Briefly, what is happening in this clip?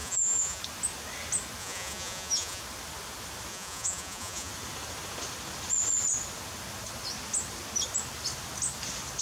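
Blue tits calling: thin, high chirps scattered throughout, with four brief buzzy trills, over a faint low background rumble.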